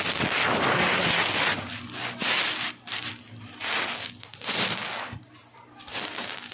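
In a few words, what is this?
rustling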